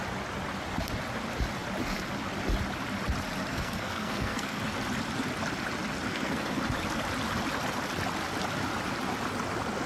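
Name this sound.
creek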